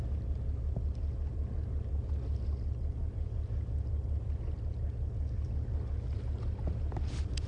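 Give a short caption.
Wind buffeting the microphone as a steady, low, fluttering rumble.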